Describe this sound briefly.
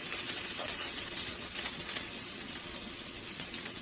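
Chopped onion sizzling steadily in hot oil in a frying pan, just added to whole spices and curry leaves, with a few light clicks.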